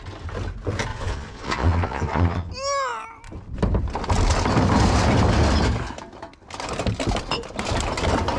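Rubbish clattering and knocking as a bin's contents are tipped out, with a short high squeak about two and a half seconds in.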